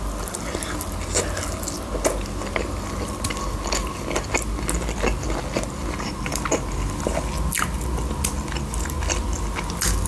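A person chewing and biting grilled chicken: a string of small wet mouth clicks and crackles, with a few sharper crunchy bites, the loudest about eight seconds in and near the end.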